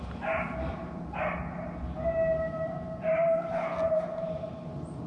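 Beagles baying while hunting a rabbit's trail: a few short barks, then a long drawn-out bay about halfway through.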